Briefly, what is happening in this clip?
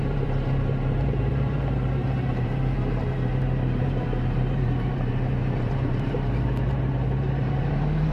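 ATV (quad bike) engine running while being ridden over a gravel track.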